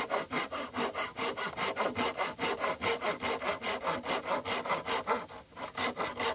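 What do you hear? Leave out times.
Small hand saw cutting through a green bamboo pole in rapid back-and-forth strokes.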